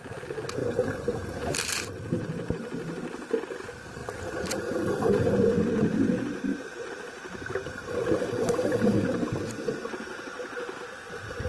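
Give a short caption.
Scuba regulator breathing heard underwater.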